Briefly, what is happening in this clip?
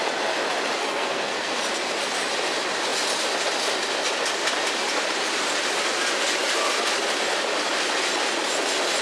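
Freight cars of a long CSX freight train rolling past at steady speed: a steady rush of steel wheels on rail, with light clicks as the wheels cross the rail joints.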